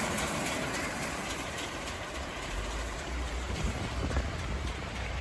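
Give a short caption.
Heritage steam train passing close by, the steel wheels of its wooden carriages running over the rails with a few clicks.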